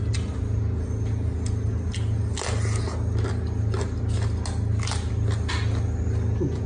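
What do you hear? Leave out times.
A person chewing and biting boiled octopus and crisp raw vegetables close to the microphone, with many short wet clicks and crunches.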